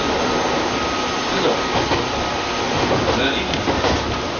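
Gakunan Railway electric railcar running between stations, heard from the cab: the steady rumble of wheels on rail and the car in motion.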